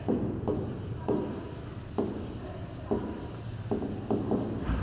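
Stylus pen tapping and stroking on the screen of an interactive flat-panel display while handwriting: a string of light, irregular taps about one every half second.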